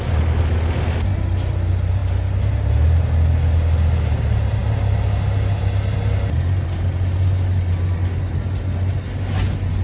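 Diesel engines of snow-clearing machines, a dump truck and tractor loaders, running with a steady low rumble. There is a short sharp knock about nine seconds in.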